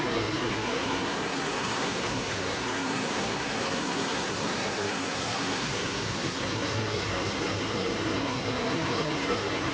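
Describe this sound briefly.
Several quarter midget race cars running laps together, their small engines droning steadily. The sound swells and fades in turn as the pack comes around.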